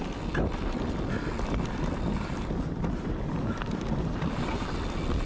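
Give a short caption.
Mountain bike riding on a dirt forest trail: steady wind noise on the microphone over the rumble of the tyres on the dirt.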